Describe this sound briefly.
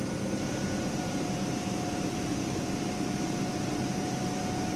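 Steady jet airliner cabin noise during the climb after take-off: engine hum with several constant tones over the rush of air, as heard inside the cabin.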